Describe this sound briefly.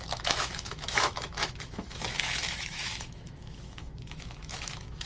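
Foil trading-card pack wrapper crinkling and tearing as it is opened by hand and the cards are pulled out.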